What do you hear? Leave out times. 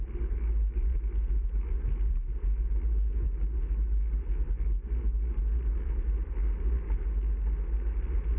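Steady, loud wind buffeting on the microphone of a bike-mounted camera, with the hum of tyres rolling on asphalt as the bike rides along at speed.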